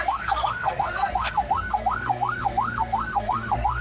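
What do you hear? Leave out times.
Ambulance siren heard from inside the moving vehicle.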